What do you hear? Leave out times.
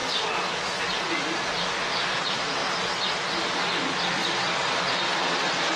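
Small birds chirping faintly in the background, a scatter of short, high, falling chirps over a steady outdoor hiss.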